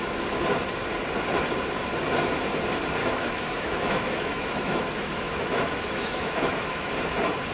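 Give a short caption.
Running noise inside a Keio 5000-series electric train car: a steady rumble of wheels on rail.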